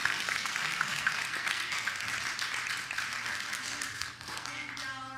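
Audience applause: many people clapping, dying away over several seconds. A few voices talk as it fades near the end.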